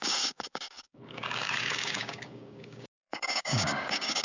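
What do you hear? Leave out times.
Pencil sketching on paper in quick scratching strokes.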